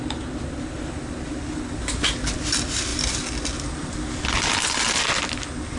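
Rustling and light clicks of things being handled, with a louder rustle lasting about a second near the end, over a faint low steady hum.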